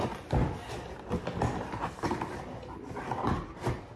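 Cardboard box being handled and opened: irregular knocks and scraping, with the loudest thumps about half a second and one and a half seconds in.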